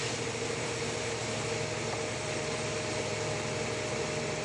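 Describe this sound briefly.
A sawmill running steadily, with a constant loud mechanical drone and hum, as it works a large trembesi (rain tree) log.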